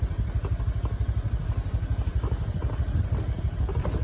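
A vehicle engine running steadily nearby, a fast, even pulsing rumble, with light scattered clattering on top.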